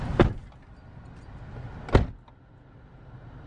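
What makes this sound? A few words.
car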